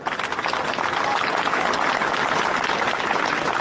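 A crowd applauding: many hands clapping, which starts about a quarter second in and holds steady.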